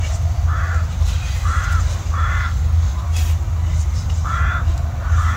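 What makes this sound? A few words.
crow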